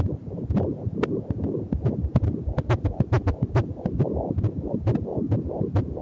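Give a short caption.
Pulsed-wave Doppler ultrasound audio of a six-month fetus's heartbeat.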